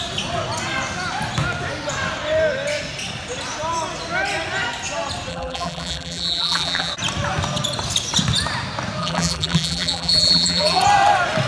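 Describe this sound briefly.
Basketball game in a large gym: the ball bouncing on the hardwood court, short high sneaker squeaks, and voices calling out, all echoing in the hall.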